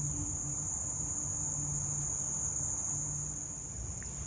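Steady, unbroken, high-pitched drone of an insect chorus.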